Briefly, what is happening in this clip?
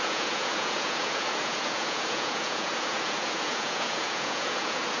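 Steady, calm rain falling: an even, unbroken hiss with a few faint drop ticks.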